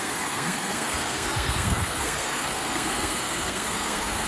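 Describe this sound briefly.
Waterfall pouring down a rock cliff into a pool: a steady rushing of falling water.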